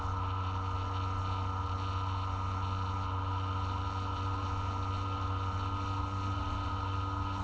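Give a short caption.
Electric motor and propeller of an Apprentice S 15e RC plane, heard from a GoPro on the airframe: a steady whining drone with wind rush.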